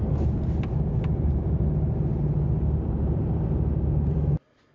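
A car driving: a steady low engine and road rumble that cuts off abruptly near the end.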